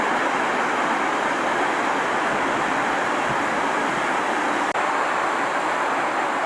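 Steady roar of breaking sea surf, an even rushing noise with no single wave standing out, broken by a momentary gap about four and a half seconds in.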